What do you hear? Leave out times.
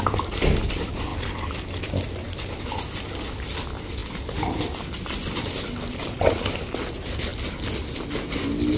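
Two dogs, a Belgian Malinois and a mixed-breed, play-fighting: irregular scuffling and crunching of paws on gravel, with a few brief vocal sounds from the dogs.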